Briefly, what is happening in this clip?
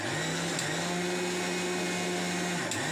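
Electric mixer grinder grinding soaked rice into flour in its stainless-steel jar.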